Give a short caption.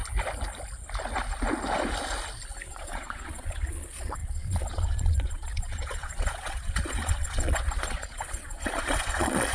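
A hooked rohu splashing and thrashing at the surface of shallow water as it is played on a rod and hauled through the shallows to the bank, mixed with sloshing from wading.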